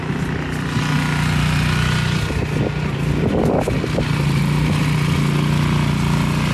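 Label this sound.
vehicle engine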